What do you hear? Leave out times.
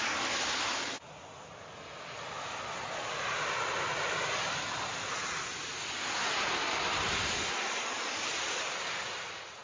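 The jet suit's small jet turbines, worn on the pilot's arms and back, run loudly with a rushing noise.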